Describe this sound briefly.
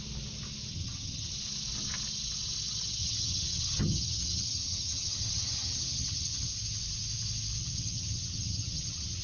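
Steady high-pitched outdoor background hiss with a low hum beneath, and a few light taps and knocks from handling at the drilled hole.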